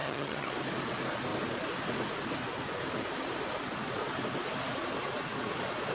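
Diesel engine of a 1999 Peterbilt 379 semi truck idling, a loud, steady, even noise with a faint low hum.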